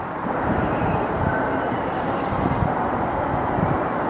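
Steady outdoor city background rumble, a continuous noisy hum with no distinct events.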